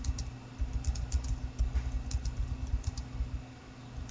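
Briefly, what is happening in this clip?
Typing on a computer keyboard.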